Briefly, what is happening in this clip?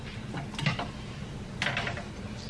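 Several separate knocks and clinks of cookware.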